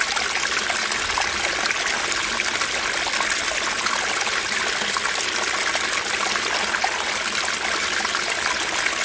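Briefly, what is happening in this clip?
Shallow stream rushing and splashing over and around rocks, a steady, even hiss of flowing water with little low rumble.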